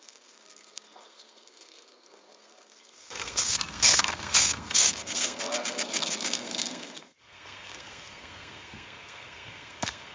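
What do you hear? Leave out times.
Aerosol spray paint can in use.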